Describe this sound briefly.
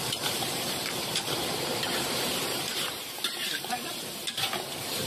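Shellfish and sea snails sizzling in oil in a metal wok as they are stir-fried, with a metal spatula scraping and clicking against the wok and the shells many times.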